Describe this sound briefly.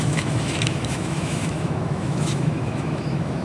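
Kittens shuffling in a cardboard box: soft scratching and rustling clicks from paws and claws on the cardboard, scattered irregularly over a steady low hum.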